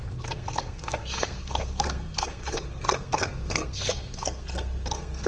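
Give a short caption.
A puppy lapping water from a plastic bucket.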